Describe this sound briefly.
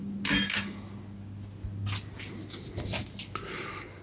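Worn-out Alaska ceiling fan running with a faint, steady motor hum.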